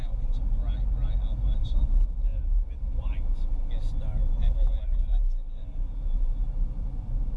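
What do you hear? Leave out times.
Car driving on a country road, with a steady low rumble of tyre and road noise and wind.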